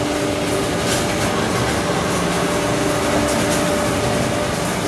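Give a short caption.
Steady mechanical drone with a few steady tones and faint scattered clicks from the drive of a crane's clamshell grab bucket, working as its two steel jaws slowly close.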